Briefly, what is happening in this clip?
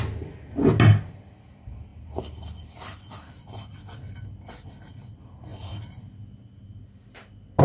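A metal spoon knocks and scrapes against a ceramic bowl while stirring yeast dough.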